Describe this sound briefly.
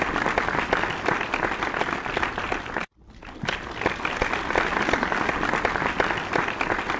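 Applause, many hands clapping.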